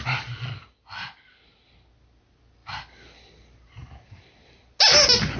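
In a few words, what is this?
squeaky toy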